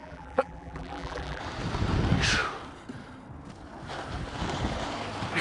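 Steel prowler sled being pulled and twisted across rubber gym flooring, a low scraping rumble mixed with wind on the microphone. There is a click just under half a second in and a short falling hiss about two seconds in.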